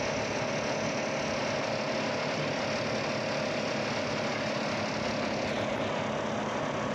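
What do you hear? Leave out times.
Chopped pork intestines sautéing in a stainless steel pot: a steady sizzle under a constant low hum, with a few sharp clicks of the wooden spatula against the pot.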